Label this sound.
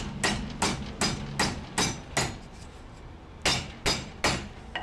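hammer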